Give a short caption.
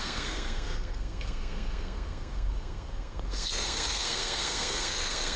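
A latex balloon being blown up by mouth: two long, breathy blows of air.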